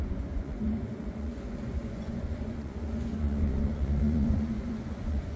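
A ferry's engine running with a steady low hum, under a rough rumble of wind on the microphone.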